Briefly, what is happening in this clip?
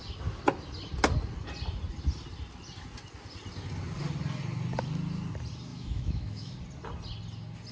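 Green corn husks being torn and snapped off fresh corn cobs by hand: a run of sharp, crisp snaps and tears.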